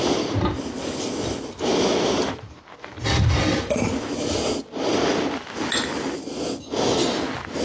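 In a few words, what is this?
parallette part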